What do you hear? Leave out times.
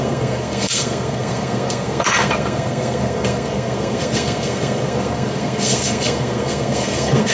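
Kitchen dishes and cutlery being handled: a few separate clinks and clatters.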